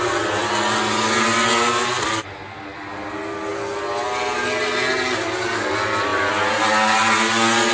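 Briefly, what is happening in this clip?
MotoGP racing motorcycles' four-cylinder 1000 cc engines at high revs as bikes pass on track, the engine notes rising and falling in pitch.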